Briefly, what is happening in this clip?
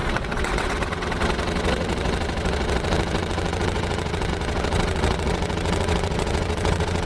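An old excavator's diesel engine running loud and steady after being revived from years of sitting. It is smoking heavily, which is taken as a sign that mechanical problems remain.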